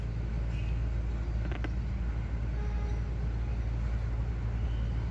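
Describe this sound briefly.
Steady low rumble of a diesel locomotive hauling a fuel tank-wagon train, with a couple of faint clicks.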